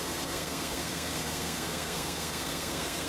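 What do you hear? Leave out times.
Steady rushing hiss of a firefighting hose jet spraying water.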